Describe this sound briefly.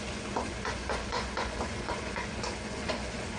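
Wooden spatula stirring noodles and vegetables in a wok, with scattered clacks against the pan over a steady low sizzle.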